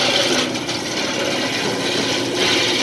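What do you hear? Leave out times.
Wood lathe spinning a wooden baluster blank while a hand-held turning tool cuts into it: a steady rasping, chattering cut over the lathe's hum.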